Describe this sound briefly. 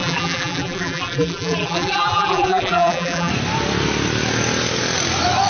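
A crowd of many men on foot, voices talking and calling out over one another in a steady din.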